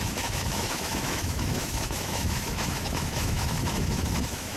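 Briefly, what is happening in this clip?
Snowboard sliding and scraping over snow, a continuous rough rumble, with wind buffeting the microphone.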